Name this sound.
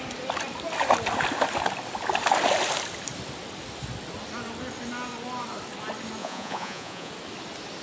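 water splashing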